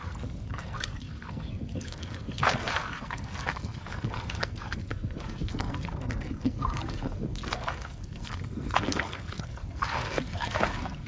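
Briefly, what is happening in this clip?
Hands splashing and sloshing in shallow muddy water in irregular bursts.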